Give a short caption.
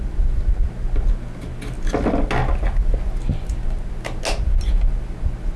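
G.Skill Ripjaws DDR3 RAM sticks being pushed into the MSI Z68A-GD80 motherboard's memory slots: scattered sharp plastic clicks and knocks as the modules seat and snap into place, over a low steady hum.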